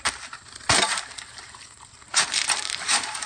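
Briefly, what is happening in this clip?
Small square shovel jabbing and scraping in dry concrete mix packed around a steel pole in a post hole, gritty crunching strokes. A few separate sharp knocks come first.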